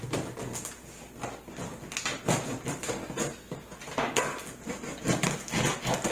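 Knife slicing through packing tape on a cardboard shipping box, with tape ripping and cardboard scraping in a series of irregular rasping strokes.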